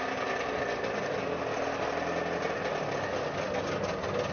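A motor vehicle's engine running steadily and loudly, its pitch wavering slightly.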